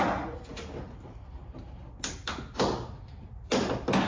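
Plastic fender flare and its push-clips being worked loose on a pickup truck: a string of irregular sharp knocks and snaps of plastic, about eight in all, loudest just after the start and again near the end.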